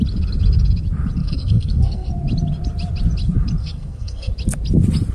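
European goldfinches twittering: a steady run of short, high chirps, several a second. Low wind rumble on the microphone underneath, and a single sharp click about four and a half seconds in.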